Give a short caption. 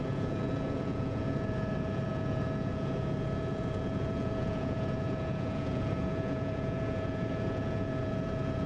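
Helicopter in flight heard from inside the cabin: a steady high whine over a constant rumble of engine and rotor noise.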